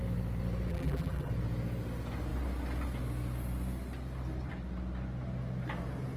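Diesel engine of a Hyundai 170W-7A wheeled excavator running steadily while the boom and bucket are swung and raised.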